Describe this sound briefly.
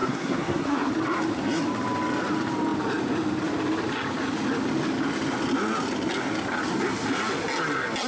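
Freestyle jet ski's engine running hard with its jet pump churning spray.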